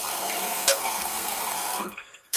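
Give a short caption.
Bathroom tap running into a sink while plastic exhaust-fan parts are scrubbed with a paintbrush under the stream, with many light clicks and clatters of plastic against the basin.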